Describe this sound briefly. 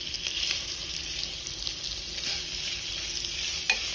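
Beef pieces dry-roasting in coconut oil with curry leaves, sizzling steadily in a coated pan while a wooden spatula stirs and scrapes them, with a few light knocks.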